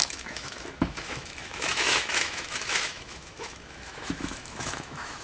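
Packaging crinkling and rustling in irregular bursts as a diamond painting kit's bagged accessories are handled, with one sharp tap about a second in.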